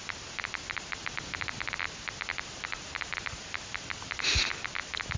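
Geiger counter clicking rapidly and irregularly, several clicks a second, as its probe is held against a radioactive old camera lens: each click is a detected pulse of ionizing radiation from the lens.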